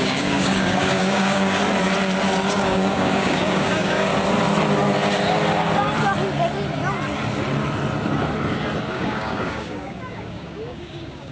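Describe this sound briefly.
Several autocross karts racing on a dirt track, their engines revving and changing pitch as they accelerate and shift.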